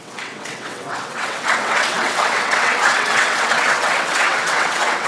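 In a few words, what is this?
applause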